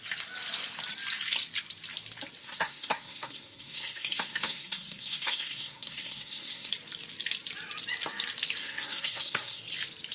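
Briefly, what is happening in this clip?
Tap water running steadily into a basin while cut catfish pieces are rinsed by hand under it, with frequent short splashes and knocks as the fish are handled.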